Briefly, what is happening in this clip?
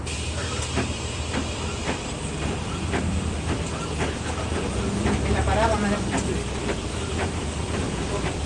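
Inside a 1999 NovaBus RTS transit bus under way: a steady low engine drone, with constant rattles and clicks from the body and fittings.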